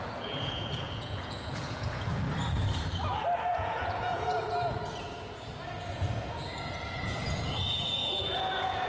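Volleyball rally in a reverberant sports hall: the ball is struck several times with sharp slaps, shoes squeak on the wooden court, and players call out.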